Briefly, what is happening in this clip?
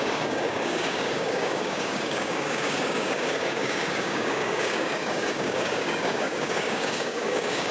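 Coal hopper cars of a long freight train rushing past at speed: a steady, loud rumble and rush of steel wheels on rail, with a rapid clickety-clack of wheels passing over rail joints.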